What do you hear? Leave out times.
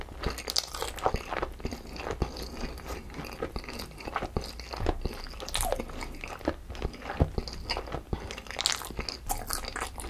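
Close-miked eating sounds: chewing and crunching of chicken fried rice and kimchi, with many short, irregular crunches and clicks.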